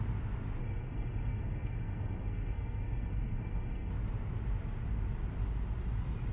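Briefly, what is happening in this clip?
Steady road and engine noise heard inside a moving car's cabin on a highway: a low rumble with a faint engine hum that drifts slightly up and down in pitch.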